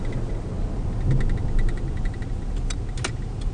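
Steady low engine and road rumble inside the cab of a 2006 Ford F-150 with the 5.4-litre V8, driving along. A run of faint light clicks comes in the middle, and one sharper click near the end.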